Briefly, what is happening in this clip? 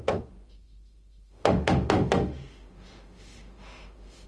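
Knuckles rapping on a door in quick bursts of three or four knocks, repeated several times. Shortly before the last burst there is a brief wavering high-pitched call.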